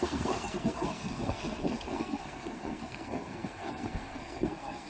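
Shallow river water splashing and churning around the legs of cyclists wading across a fast-flowing current, over the steady rush of the river.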